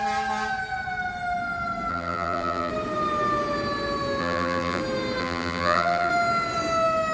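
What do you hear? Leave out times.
Emergency-vehicle sirens wailing, from an ambulance and a fire engine.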